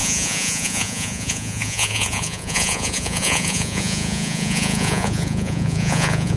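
Rose-gold foil balloon crinkling and crackling as it is blown up by mouth and squeezed into shape, with irregular sharp crinkles throughout. A low steady hum runs underneath.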